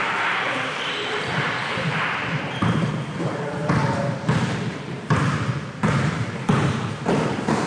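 Basketball being dribbled on a court, with a regular bounce roughly every two-thirds of a second starting about two and a half seconds in.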